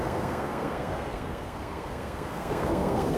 泰和, 太麻里鄉台東縣 - Sound of the waves
At the beach, Sound of the waves
Zoom H2n MS+XY